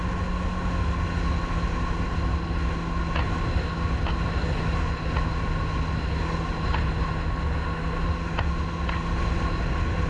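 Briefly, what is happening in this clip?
Yamaha marine engine of a small boat running steadily under way, with water rushing past the hull.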